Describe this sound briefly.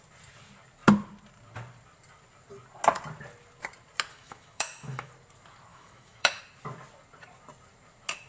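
Scattered clinks and knocks of kitchenware being handled, about a dozen separate hits with quiet between them.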